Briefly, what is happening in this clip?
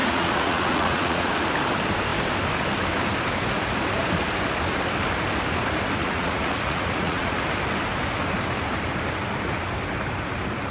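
Mountain stream rushing over rocks.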